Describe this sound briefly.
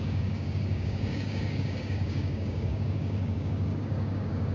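A large engine running steadily with a low, even hum.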